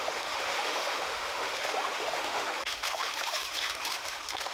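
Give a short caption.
Stream water flowing steadily.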